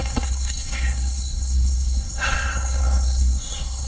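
Insects trilling steadily over a low rumble, with a few handling clicks near the start and a burst of rustling about halfway through.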